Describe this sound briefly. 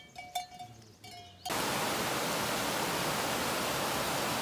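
Rushing mountain stream.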